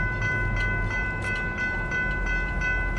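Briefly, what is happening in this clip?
Railroad crossing warning bell ringing steadily as a CapMetro MetroRail Stadler GTW diesel railcar rolls through the grade crossing.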